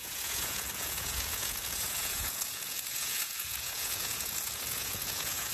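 Takoyaki sizzling steadily in the oiled wells of a takoyaki plate over the heat. The sizzle fades in at the start, with a low rumble underneath.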